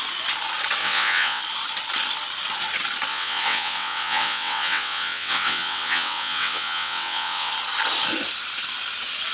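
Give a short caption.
Two Crush Gear battle toy cars running, their small electric motors and plastic gearboxes giving a steady high whirr. Frequent sharp clacks come as the toys knock together in the plastic arena.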